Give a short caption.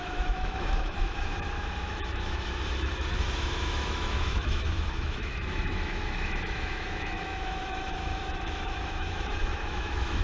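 Go-kart engine heard onboard at racing speed, its pitch dipping as it slows for corners and climbing again as it accelerates out, several times over, with a heavy low rumble of wind and vibration on the microphone.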